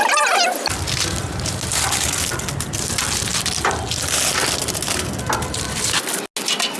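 Rinsed peanut shells tipped from a plastic basket onto dry leaves in a steel sink planter: a crackling rustle of many small clicks.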